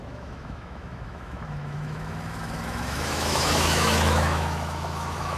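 A motor vehicle passing close by: a steady engine hum with rushing tyre and air noise that swells to a peak about three and a half seconds in, then eases off.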